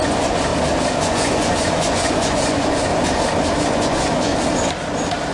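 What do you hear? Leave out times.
Mechanical forging hammer pounding a red-hot knife blank on the anvil in a rapid, steady run of blows.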